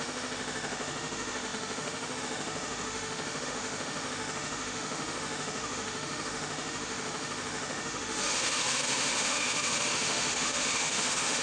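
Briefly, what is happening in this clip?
Vertical bandsaw mill running with a steady mechanical hum.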